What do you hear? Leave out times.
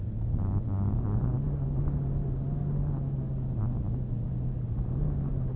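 Paramotor engine and propeller running steadily in flight.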